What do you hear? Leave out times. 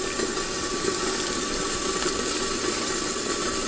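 Water boiling in a lidded metal pot over a campfire, a steady, even sound.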